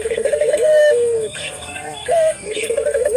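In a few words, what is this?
dove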